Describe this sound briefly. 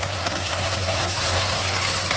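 Motor-driven hay chopper running steadily as armfuls of hay are pushed into its hopper.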